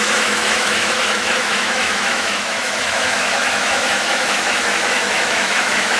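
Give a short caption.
O-gauge model trains running on three-rail track: a steady hum of locomotive motors and rolling wheels.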